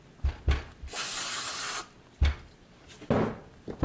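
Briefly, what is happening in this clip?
Aerosol brake cleaner hissing from a spray can.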